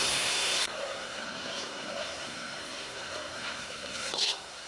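Grated coconut and palm-sugar filling sizzling in a wok as a spatula stirs it, cutting off suddenly about a second in. After that it is quieter, with a sharp knock and a short scrape of the spatula against the wok near the end as the filling is scraped into a bowl.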